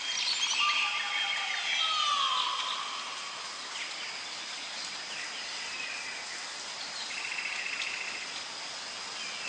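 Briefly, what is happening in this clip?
Jungle ambience fading in: assorted bird calls and chirps over a steady high insect drone.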